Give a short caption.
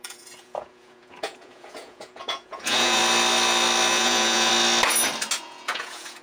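A few light clicks of the steel donut die being handled.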